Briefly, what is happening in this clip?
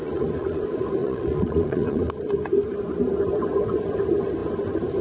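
Underwater ambience recorded through a camera housing: a steady muffled rumble with irregular surges, among them the bubbling of scuba divers' exhaled breath.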